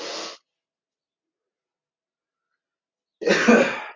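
A man's short, heavy breath out, then near the end a louder cough, as he catches his breath after a set of explosive squats.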